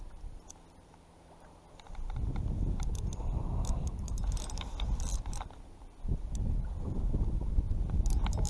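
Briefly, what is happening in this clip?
Daiwa Fuego spinning reel being cranked against a heavy, hooked striped bass, its gears and handle working close to the microphone.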